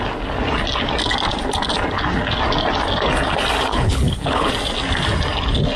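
Mountain bike rolling along a forest trail: steady tyre and wind noise with small rattles and clicks, and a heavier knock about four seconds in.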